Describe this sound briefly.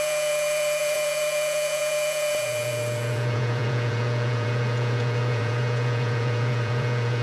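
Metal lathe running with a steady motor and gear whine while a tailstock-mounted twist drill bores into a small part spinning in the chuck.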